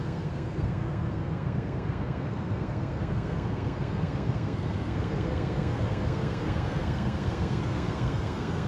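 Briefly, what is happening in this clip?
Ocean surf breaking and washing up a sandy beach, with wind rumbling on the microphone.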